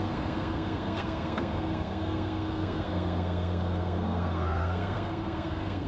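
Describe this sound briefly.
Oliver 77 tractor's six-cylinder engine running steadily while pulling a plow.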